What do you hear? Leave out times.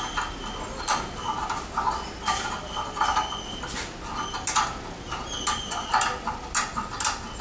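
Socket ratchet wrench clicking in short, uneven runs while bolts on the engine are undone, with light metallic clinks of the tool.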